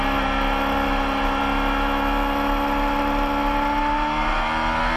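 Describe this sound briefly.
Race motorcycle engine running hard on track, its pitch sinking and climbing slowly with the throttle and holding steady through long stretches, with wind rushing past the bike.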